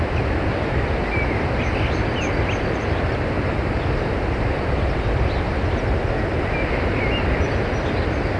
Early morning. Waves in background and bird songs.
Tôt au matin. Bruit des vagues et chants des oiseaux.